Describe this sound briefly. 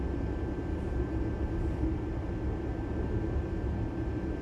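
Electric tram running along its rails, heard from inside the car: a steady rumble of wheels and running gear with a constant high whine, and a few faint clicks.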